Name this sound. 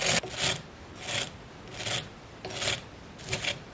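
wire brush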